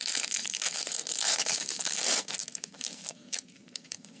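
A 1991 Fleer Ultra football card pack's wrapper being torn open and crinkled by hand. The crinkling is dense for about two and a half seconds, then gives way to a few faint ticks and rustles.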